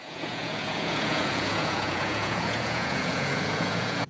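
Motor vehicle running close by: a steady rushing engine and road noise with a faint low hum, fading in at the start.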